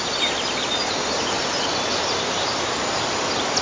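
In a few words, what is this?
outdoor ambience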